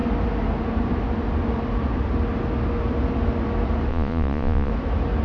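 Paint spray booth's ventilation running: a steady rush of moving air with a low fan hum, which starts suddenly at the cut into the booth.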